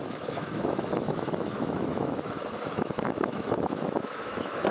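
Summer bobsled sliding fast down a steel trough track: a steady rushing rolling noise of the sled on the metal, mixed with wind buffeting the microphone, with a few short knocks as it rides through the curves.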